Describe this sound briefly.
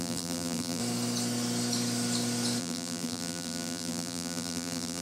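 A steady low hum with a few fixed tones. Over it runs a faint, rapid high pulsing like insects chirping.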